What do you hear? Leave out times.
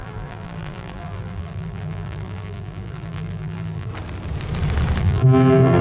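A low, steady rumble across the water.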